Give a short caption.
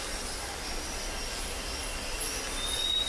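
Birds calling.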